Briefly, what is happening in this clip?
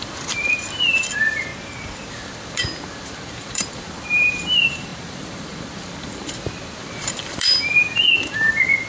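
A broad-bladed knife scraping and knocking against stony soil while digging.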